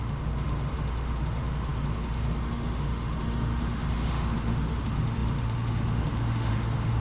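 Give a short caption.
A 1963 Datsun Bluebird 1200's engine, reconditioned, idles steadily.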